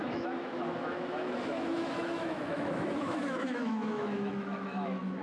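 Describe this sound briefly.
IndyCar engines, 2.2-litre twin-turbocharged V6s, racing past in a pack, several engine notes heard at once.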